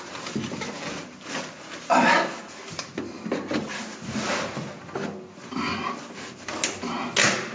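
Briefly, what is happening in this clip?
Plastic drain pipework being handled and pushed together: a white bath trap and grey PVC elbow rubbing and knocking.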